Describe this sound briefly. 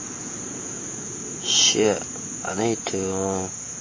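Crickets chirring steadily at a high pitch.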